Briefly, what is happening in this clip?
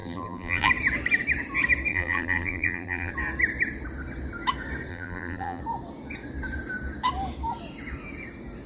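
Rainbow lorikeets calling while they feed.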